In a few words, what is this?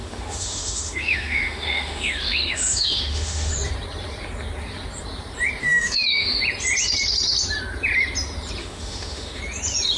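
songbird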